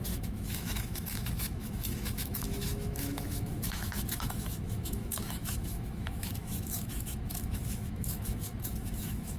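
Hands handling paper and thread: faint rustling with scattered small clicks, a couple of sharper ones about three and a half seconds in, over a steady low room hum.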